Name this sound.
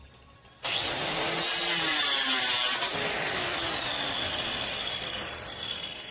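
electric saw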